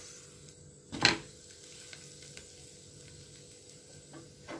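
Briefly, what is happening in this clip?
Metal spatula scraping and tapping against a hot tawa under a stuffed radish paratha.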